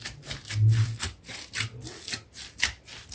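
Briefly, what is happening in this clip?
Hands kneading raw minced-meat beyti kebab mixture in a perforated stainless-steel tray: a quick, irregular run of soft smacks and rubbing as the meat is squeezed, pressed and slapped down.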